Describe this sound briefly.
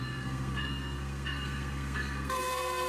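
A Metrolink diesel train is moving.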